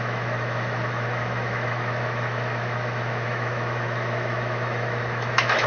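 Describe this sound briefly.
Metal lathe running under power feed while a single-point threading tool takes a light chasing pass along a thread: a steady mechanical hum with cutting and gear noise.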